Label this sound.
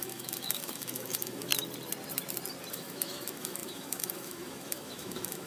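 cleaver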